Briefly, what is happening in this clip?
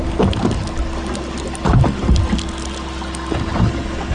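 Boat on open water: a steady low hum with wind on the microphone, broken by a few dull knocks.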